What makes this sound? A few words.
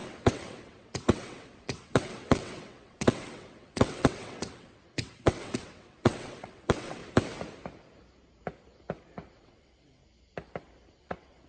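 firework cake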